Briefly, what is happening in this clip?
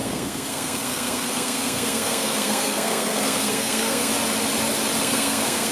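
Multirotor (octocopter) drone's electric motors and propellers in flight: a steady buzzing hum whose pitch wavers slightly as the motors adjust, over a constant hiss.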